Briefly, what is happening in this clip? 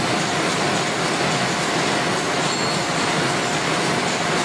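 Automatic pocket envelope making machine running steadily: a dense, even mechanical noise with a constant tone and a fast, regular ticking on top.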